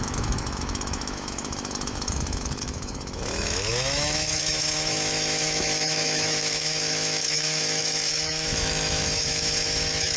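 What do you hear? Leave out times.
Stihl Kombi petrol engine driving a long-reach hedge trimmer attachment.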